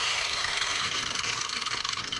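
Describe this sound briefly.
Electric angle grinder sharpening the edge of a steel lawnmower blade: a loud, steady grinding with a high whine.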